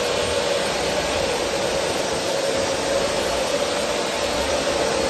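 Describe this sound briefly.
Upright bagless vacuum cleaner running steadily with a constant motor hum as it is pushed over a hardwood floor.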